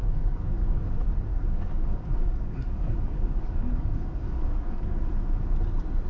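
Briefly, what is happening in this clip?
Car driving slowly over a rough, potholed gravel road, heard from inside: a steady low rumble of engine and tyre noise.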